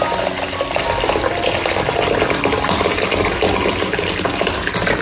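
Water from a kitchen tap pouring steadily into a wooden bowl and filling it, splashing and bubbling in the rising water.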